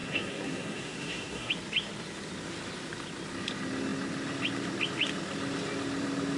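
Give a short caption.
Small birds chirping in short, high calls, a few at a time in pairs and threes, over a steady low hum.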